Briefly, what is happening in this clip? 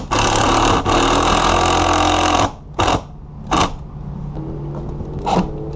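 Cordless Makita 18V driver driving screws into a wooden fascia board.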